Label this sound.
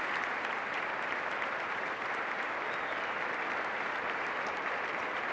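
applause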